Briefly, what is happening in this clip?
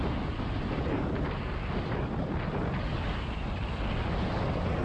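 Steady, loud wind rush buffeting a helmet-mounted camera's microphone while riding an electric scooter at speed.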